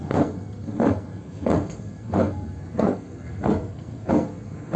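Marching troop's boots striking the ground in unison, in even steps about every two-thirds of a second: eight stamps.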